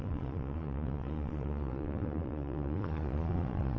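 Steady low rumble of a car driving along a road, engine and tyre noise heard inside the cabin.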